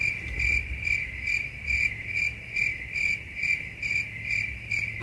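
A cricket chirping steadily, a short high-pitched chirp a little more than twice a second, over a faint low hum. It is cut off by a sharp click near the end.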